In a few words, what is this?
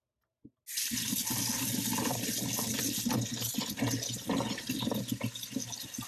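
tap water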